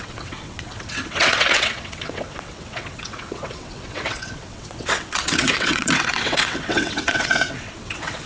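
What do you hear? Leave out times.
Close-up eating sounds.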